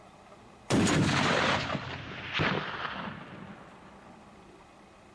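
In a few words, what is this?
rifle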